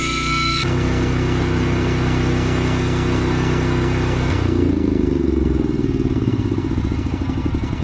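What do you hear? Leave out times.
Corded circular saw cutting through thick rough-cut lumber, its pitch sagging under load.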